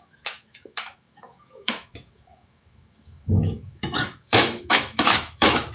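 Eating sounds of a person eating fish and rice from a plate: scattered soft clicks of chewing and of utensil and fingers on the plate, then about halfway in a run of louder sharp smacks and clicks, about three a second.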